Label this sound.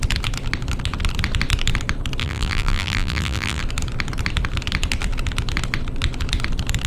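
mechanical keyboard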